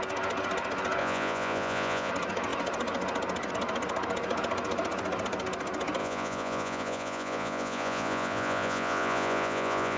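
Holt 75 crawler tractor's large four-cylinder petrol engine running under load while pulling an implement, giving a rapid, even run of beats.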